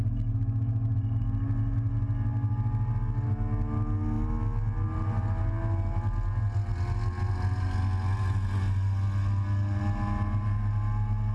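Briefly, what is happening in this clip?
Race car engine heard from inside an open, stripped cockpit at speed, with heavy wind rumble.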